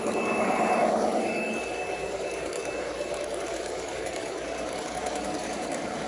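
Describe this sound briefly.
Model Western Maryland GP30 diesel locomotive and its passenger cars running past on the layout track.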